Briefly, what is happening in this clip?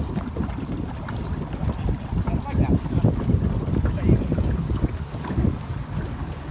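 Wind buffeting the microphone: a low, gusty rumble that rises and falls unevenly.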